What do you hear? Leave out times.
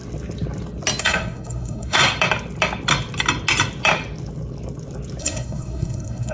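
A spoon clinking and scraping against the Instant Pot's stainless steel inner pot as shredded chicken is stirred into the orzo soup, in irregular clusters of sharp clinks with pauses between.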